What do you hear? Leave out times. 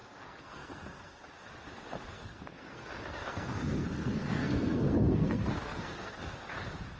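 Skis scraping and hissing over snow on a downhill run, with wind buffeting the microphone.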